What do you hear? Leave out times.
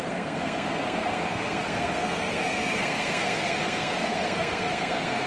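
EN78 electric multiple unit running into the station and slowing, with steady rolling noise and a motor whine that falls in pitch as it brakes.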